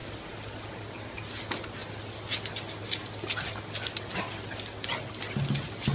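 Two young Formosan mountain dogs playing on a hard patio floor: scattered quick clicks and scuffs of claws and paws, with a few louder low thuds near the end.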